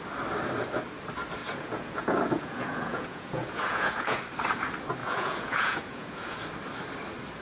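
Hobby knife scraping through card stock along a steel ruler, then a paper sheet and metal ruler being shifted and rustling on the cutting mat, with one sharp click about four seconds in.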